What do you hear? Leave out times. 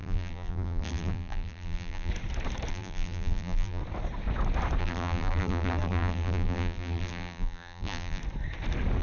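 Wind buffeting the microphone of a bike-mounted camera riding over a dirt track: a rumbling noise that swells and drops, with a few sharp knocks along the way.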